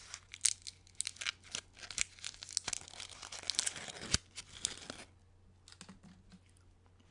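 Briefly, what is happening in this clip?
Lollipop wrapper being torn open and crinkled close to the microphone.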